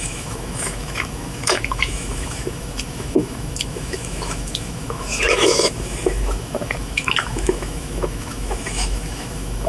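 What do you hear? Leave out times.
A person biting and chewing soft melon slices close to the microphone: faint chewing with irregular short clicks and mouth smacks scattered throughout.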